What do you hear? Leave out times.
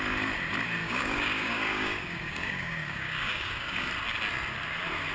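Dirt bike engine revving up and dropping off again and again as the rider accelerates out of corners and shuts off for the next, heard close from the bike itself.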